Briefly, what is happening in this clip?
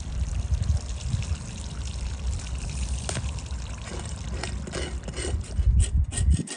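Water from a garden hose splashing over a sturgeon head on a wooden stump.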